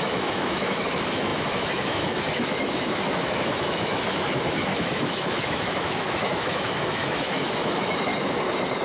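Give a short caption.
Freight train of bogie tank wagons rolling past, wheels clattering rhythmically over the rail joints.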